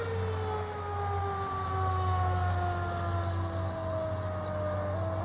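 Fire engine siren wailing, its pitch falling slowly and then climbing again near the end, over the steady low rumble of the truck's engine.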